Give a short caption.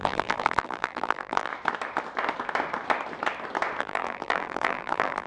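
Audience applauding.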